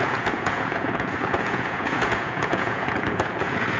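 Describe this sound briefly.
A dense, unbroken barrage of fireworks and firecrackers going off from many places at once, crackling and banging without pause.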